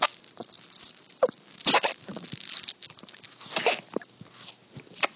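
Newborn baby feeding from a baby bottle: short, wet sucking clicks and swallows, the loudest about two and three and a half seconds in, with two more near the end.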